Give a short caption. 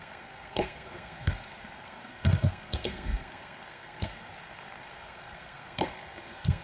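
Computer mouse and keyboard clicks: about fifteen sharp, irregular clicks, some in quick runs, over a faint steady hum.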